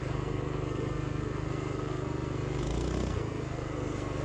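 Duromax 212cc single-cylinder four-stroke engine on a mini bike running steadily under way on gasoline. The engine note shifts briefly about three seconds in, then settles back.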